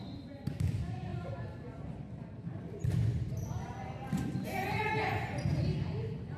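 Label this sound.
volleyball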